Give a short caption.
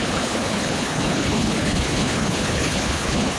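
Sea surf breaking and washing over coastal rocks, a steady rushing, with wind buffeting the phone's microphone as an uneven low rumble.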